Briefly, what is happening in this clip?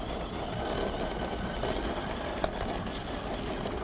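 Small garden-railway locomotive running along the rails close by, growing louder as it comes near and passes.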